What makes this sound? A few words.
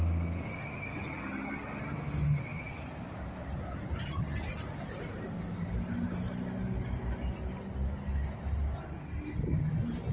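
truck air horn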